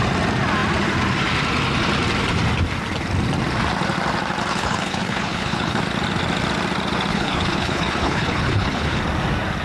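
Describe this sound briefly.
Outdoor motorcycle show ambience: a steady mix of background voices and motorcycle engines running, over a constant rushing noise.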